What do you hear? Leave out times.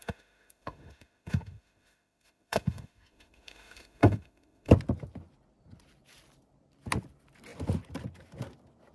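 Split firewood logs knocking together as they are picked up and loaded into a plastic sled: irregular wooden clunks, a dozen or so, with handling rustle between them.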